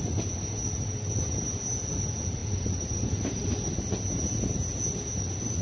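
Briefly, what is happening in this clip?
Metre-gauge Bernina railway train heard from a carriage window as it rounds a tight curve: a steady rumble of wheels on rail under a continuous high-pitched wheel squeal, the flange squeal of the sharp spiral curve.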